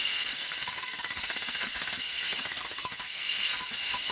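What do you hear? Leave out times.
Hand hammer striking hot 5160 leaf-spring steel on an anvil while a bowie knife blade is forged, over a steady hiss.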